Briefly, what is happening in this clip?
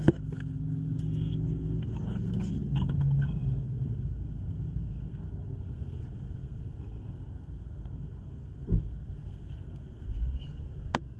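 Car engine running at low speed, heard as a steady low hum inside the cabin. A few sharp clicks and knocks from the phone being handled stand out above it.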